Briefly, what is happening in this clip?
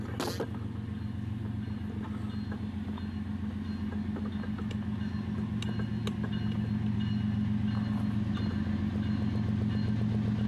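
An approaching coal train, its diesel locomotives giving a steady low engine drone that slowly grows louder.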